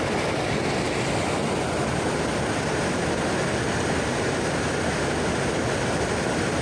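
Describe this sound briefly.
Steady rush of fast-flowing water, an even roar that holds at the same level throughout.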